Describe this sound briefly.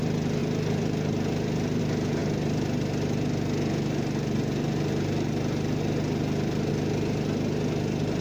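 Peque-peque long-tail boat's small engine running steadily under way, an even, unchanging drone.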